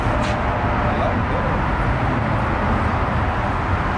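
Steady road traffic noise from passing cars, heavy in the low end.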